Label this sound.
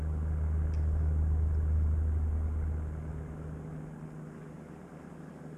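engine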